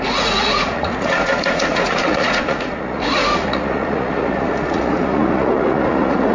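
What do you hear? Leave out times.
Nisula 325H harvester head feeding and delimbing a felled tree stem.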